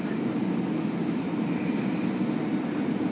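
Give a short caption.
Steady low rumble of engine and airflow noise heard inside the passenger cabin of an Airbus airliner, unchanging throughout.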